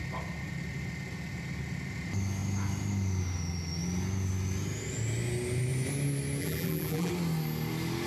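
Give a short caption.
Drag-race pickup's 3,000 cc turbo engine running and being revved in steps.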